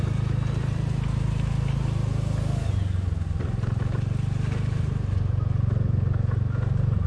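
A TVS Ntorq 125 scooter's single-cylinder engine running steadily at low speed while riding over a rough, muddy dirt track, with a few light rattles from the bumps.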